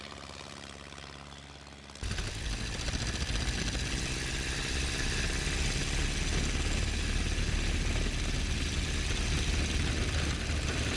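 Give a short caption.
Boeing F4B-2 replica biplane's engine and propeller, fading as the plane flies away overhead.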